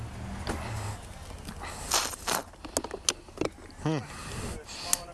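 An engine idles with a steady low hum and cuts off about half a second in. After that come scattered clicks and a short rustling burst of handling noise, with faint voices.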